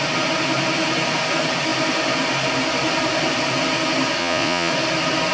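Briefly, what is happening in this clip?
Metal lathe: a few light clicks and taps of the tooling being set.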